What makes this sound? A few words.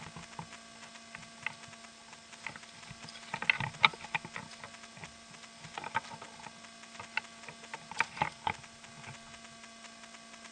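footsteps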